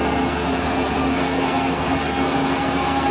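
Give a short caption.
Scania L94UB Wright Solar single-deck bus heard from inside while under way: a steady diesel engine and drivetrain drone over road and tyre noise. A whine in it rises slowly in pitch throughout.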